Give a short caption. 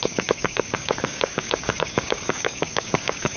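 A small plastic spice jar with a shaker lid shaken over a bowl of mashed potatoes.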